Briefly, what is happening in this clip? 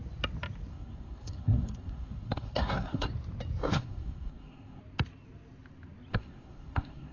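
A knife blade chopping into a wooden stick.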